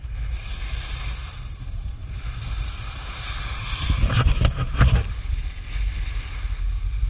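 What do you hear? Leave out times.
A snowboard sliding and carving over snow, its scraping hiss swelling and fading with each turn, over a steady rumble of wind buffeting the camera microphone. A few sharp knocks come through.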